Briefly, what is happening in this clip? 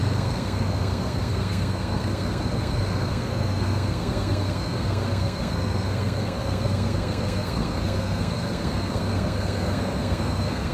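Steady machine drone in a pig barn: a constant low hum under a thin high whine, unchanging throughout.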